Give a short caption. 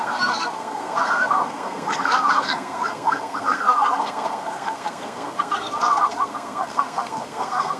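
Geese calling.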